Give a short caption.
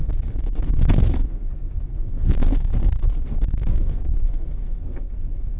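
Off-road 4x4 driving over a rough desert dirt track.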